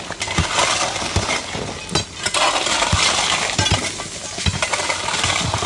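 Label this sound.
clicking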